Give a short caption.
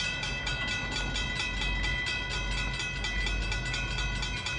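Railroad train rumbling.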